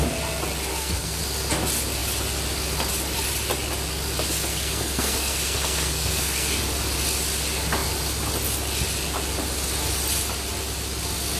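Sheep-shearing handpieces on overhead drive running steadily through fleece: a steady hiss over a constant low hum, with a few faint clicks.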